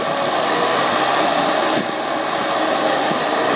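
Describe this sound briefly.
Timberpro TF840B forwarder running while its crane loads logs.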